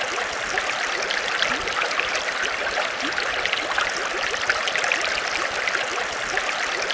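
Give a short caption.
Aquarium bubbles: a steady bubbling and trickling of water, dense with tiny pops, that never changes.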